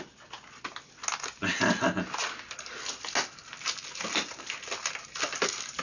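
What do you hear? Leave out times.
Plastic trading-card packaging crinkling and tearing as it is ripped open by hand.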